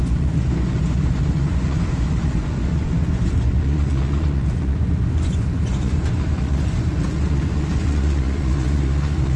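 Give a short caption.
Plaxton Beaver 2 minibus's diesel engine running as the bus drives along, heard from inside the saloon together with road and tyre noise.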